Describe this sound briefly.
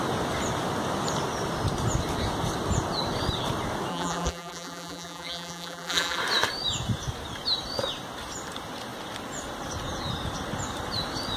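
Small birds chirping and calling again and again, many short high chirps scattered throughout.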